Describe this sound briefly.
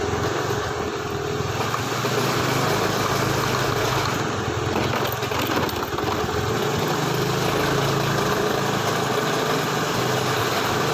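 A small engine running steadily at idle, an even low hum that does not change.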